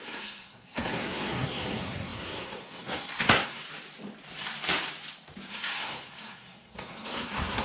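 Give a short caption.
Black plastic wrapping and packing tape being torn and pulled off a large parcel: crinkling and ripping in repeated bursts.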